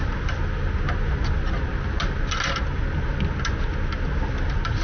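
Light clicks and knocks of a screwdriver and a plastic aspirator housing being handled on a workbench, scattered irregularly, with the sharpest knocks a little after two seconds in, over a steady low hum.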